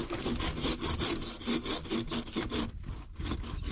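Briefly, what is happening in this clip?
Hand saw cutting through a fallen tree limb in quick, even back-and-forth strokes.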